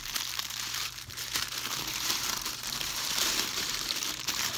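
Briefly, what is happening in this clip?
Thin plastic packaging bag crinkling and rustling as it is pulled off and crumpled by hand, with many sharp crackles throughout.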